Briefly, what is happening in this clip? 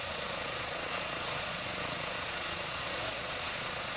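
Eurocopter EC135 twin-turbine helicopter running on the ground with its main rotor turning. It gives a steady high turbine whine over a constant rush of rotor and engine noise, with no change in power.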